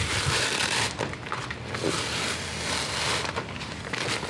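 Wide green masking tape being peeled off a fiberglass boat deck and crinkled in the hand, in a run of short rips and crackles.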